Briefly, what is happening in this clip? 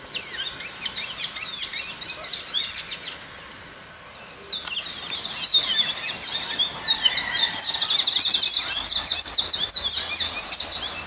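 Many birds chirping together.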